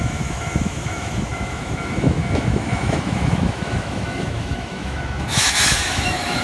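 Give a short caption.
Nagano Electric Railway 8500-series electric train rolling along the platform and braking to a stop, with a low rumble and scattered clicks from the wheels.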